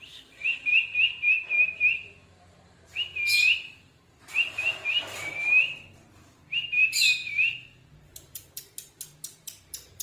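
Pet parakeet whistling runs of quick, rising chirps in four short bouts, each loud. They are followed, for the last three seconds, by a run of sharp clicks at about four a second.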